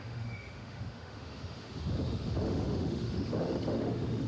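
Double-stack intermodal freight train rolling past close by: a steady low rumble of the wheels on the rails, which turns much louder and rougher about two seconds in.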